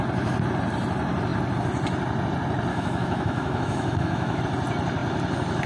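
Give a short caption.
Steady low drone of a boat engine running on the river, with a few short clicks and knocks scattered through it.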